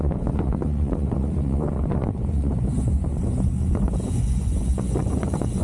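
Wind buffeting the microphone of a bike-mounted action camera while riding at speed in strong wind, a steady low rumble. A fainter high hiss comes in about halfway.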